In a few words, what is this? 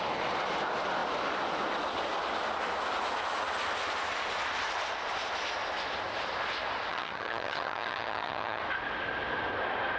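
jet engine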